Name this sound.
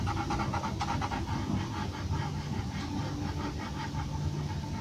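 pencil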